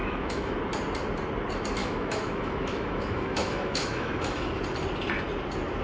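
Light, irregular clicks and taps of cats' claws gripping and scrambling on a metal window grille, over a steady low background rumble.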